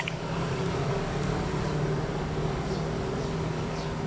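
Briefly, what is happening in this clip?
A small engine running steadily.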